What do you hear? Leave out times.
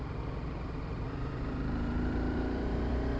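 Motorcycle engine pulling in first gear.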